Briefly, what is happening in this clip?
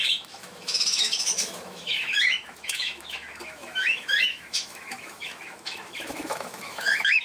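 Aviary birds, budgerigars and cockatiels, calling.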